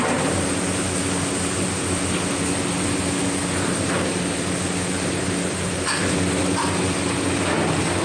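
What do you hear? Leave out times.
Kitchen work noise: a steady mechanical hum with scattered sharp metal knocks and clinks.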